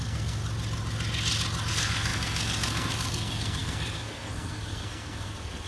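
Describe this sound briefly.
Freight train rolling past.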